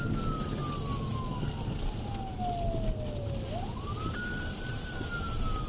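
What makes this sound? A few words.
police siren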